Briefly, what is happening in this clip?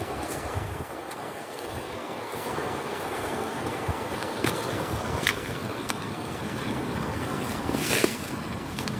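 Steady rushing noise of flowing floodwater and wind.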